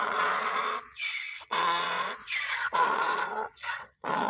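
Donkey braying loudly, starting about a quarter second in: a run of hee-haw cycles, long harsh rasping notes alternating with shorter high squealing notes that fall in pitch.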